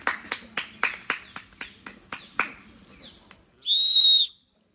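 Group of people clapping in rhythm, about four claps a second, thinning out and fading over the first three seconds. About four seconds in comes the loudest sound, a short, steady, high whistle-like beep lasting about half a second.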